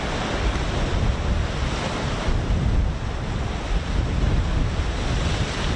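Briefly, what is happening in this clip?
Wind buffeting the microphone over the wash of a choppy sea.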